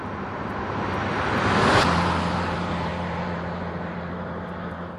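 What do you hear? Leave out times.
A car's engine and tyres as it pulls out of a smashed concrete fence and drives away.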